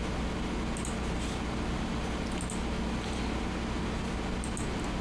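A few faint, sharp clicks at a computer, several of them in quick pairs like double clicks, spaced a second or two apart, over a steady low electrical hum.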